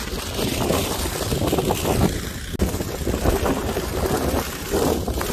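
Strong wind buffeting the microphone: a loud, gusting low rumble with a brief break about two and a half seconds in.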